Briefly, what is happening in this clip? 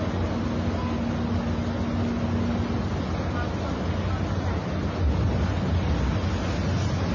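Steady rush of water running down a log flume ride's channels into its splash pool.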